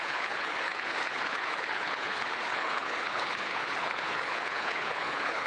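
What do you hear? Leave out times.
Audience applauding steadily, a dense even clapping with no singing over it.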